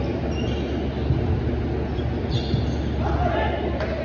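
Volleyball rally in a large gym: a few sharp ball contacts in the first half, then players' voices calling out near the end, over a steady low hum of the hall.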